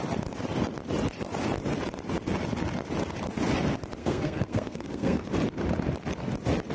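Many fireworks and firecrackers going off at once across a neighbourhood: a dense, unbroken barrage of pops, crackles and bangs.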